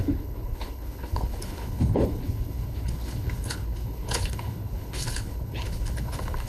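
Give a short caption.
Paper-craft display frame of folded card with metallic panels being handled on a cutting mat: irregular light clicks, taps and rustles as its hinged sections are flexed and the prism inserts are pushed into place.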